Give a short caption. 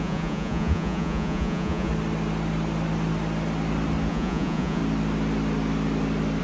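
A fan running: a steady whirring hum with a rushing noise and a low drone under it.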